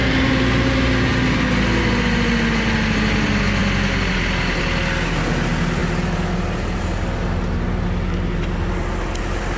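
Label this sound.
engine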